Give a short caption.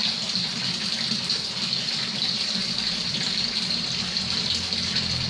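Water pouring steadily from a tap on a pipe into a shallow tiled pond, a constant splashing hiss.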